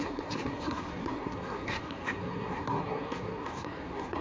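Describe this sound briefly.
Tennis balls being struck with rackets and bouncing on a hard court during a rally.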